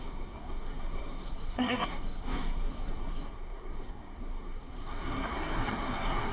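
A goat bleating once, a short call about two seconds in.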